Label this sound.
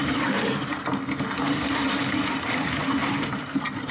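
grinder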